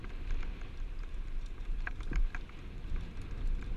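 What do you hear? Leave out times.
Mountain bike riding over slickrock, heard from a helmet-mounted camera: steady wind buffeting and rumble on the microphone, with scattered sharp knocks and rattles from the tyres and bike striking rock ledges.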